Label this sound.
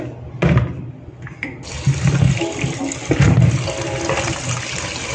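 water tap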